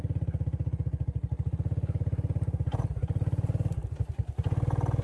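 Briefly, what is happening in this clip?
Four-wheeler (ATV) engine running under load while towing a chained birch log: a steady low throb.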